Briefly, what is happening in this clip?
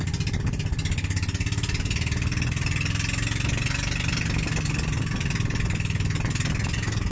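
Engine of a motorised outrigger bangka running steadily and loud while under way.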